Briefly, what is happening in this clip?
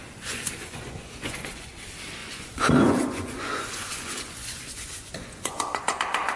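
Hand tools working on a clogged motorcycle carburetor while the stuck pilot jet is being backed out.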